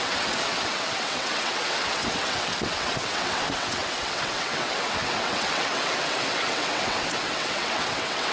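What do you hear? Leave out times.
Steady rain pouring down with wind.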